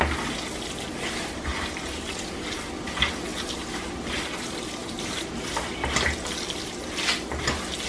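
Spatula folding wet cornbread dressing in a bowl: soft, irregular squelching and scraping strokes as the stock-moistened crumbs are turned over.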